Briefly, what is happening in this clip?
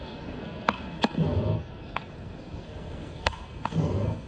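Rally of beach rackets.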